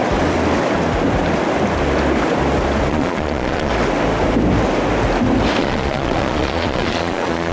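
Fast river current rushing past a drift boat, with wind rumbling on the microphone. A few short crisp sounds come in the second half, as a salmon is brought to the landing net.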